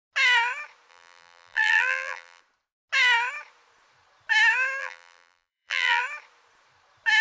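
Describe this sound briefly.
A domestic cat meowing over and over.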